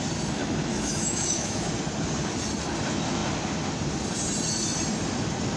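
Empty CWRX rail-rack flatcars of a CFE freight train rolling past at about 24 mph, a steady noise of steel wheels on the rails.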